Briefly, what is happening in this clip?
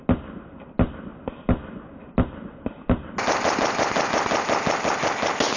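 Stag 15 AR-15 rifle in 5.56 firing a 60-round drum of mostly Wolf steel-case ammunition as fast as the semi-automatic trigger allows, a mag dump. Fast strings of shots come first.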